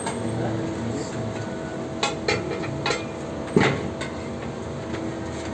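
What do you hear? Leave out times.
Metal blade knocking and scraping on a flat-top toast griddle as filling is chopped and pushed about, irregular clanks and taps with a light sizzle, over a steady hum.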